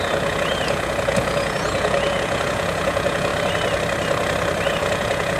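Steady hiss and drone as compressed air is fed through a chuck on the valve into a skid-loader tire whose bead has just been seated, with an engine-like hum underneath. A few faint high chirps come and go.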